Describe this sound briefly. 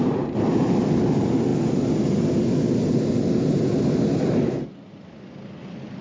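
Hot air balloon's propane burner firing during lift-off.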